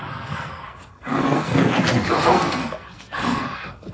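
Two small dogs, one a dachshund, play-growling as they tug at a toy between them. The growling is loudest from about a second in to three seconds in, with a short burst near the end.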